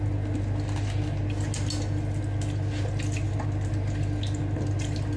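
Steady low hum, with scattered small clicks and taps as a pepper shaker and a seasoning bottle are handled over a metal pot.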